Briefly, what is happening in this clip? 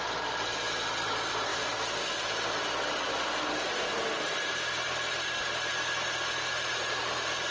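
Zetor 7011 tractor's four-cylinder diesel engine running steadily under load while plowing snow.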